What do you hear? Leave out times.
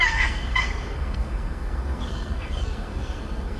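Kittens mewing.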